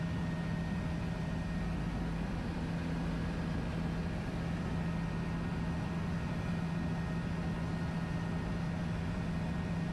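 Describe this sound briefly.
Bell helicopter in steady cruise flight, heard from inside the cabin: a constant low hum of the rotor and engine with fainter steady whines above it, unchanging in pitch.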